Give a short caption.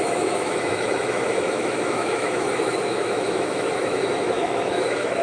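Handheld hair dryer running steadily: a constant motor whine over a rush of blown air.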